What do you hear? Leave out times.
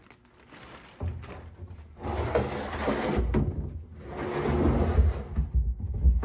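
A plastic dust-collector barrel being slid across the floor and pushed back into place under the cyclone lid: spells of scraping and rumbling, with a few knocks as it is moved and seated.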